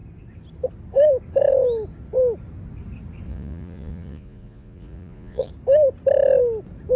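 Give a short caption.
Spotted dove cooing, a call of the 'thổ bầu' voice type.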